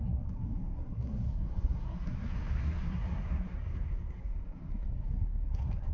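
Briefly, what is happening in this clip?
Steady low engine and road rumble heard from inside a moving vehicle.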